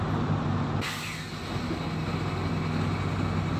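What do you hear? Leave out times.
Heavy diesel earthmoving machinery running steadily: a crawler bulldozer and a Sumitomo SH210 hydraulic excavator at work.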